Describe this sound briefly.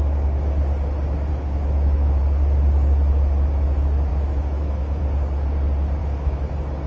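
Wind buffeting the microphone in gusts.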